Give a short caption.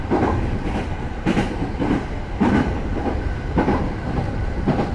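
A JR East 209 series electric commuter train running at speed, heard from inside the car. There is a steady rumble of wheels on the rail.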